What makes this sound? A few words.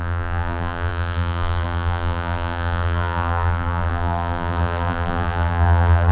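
background rumble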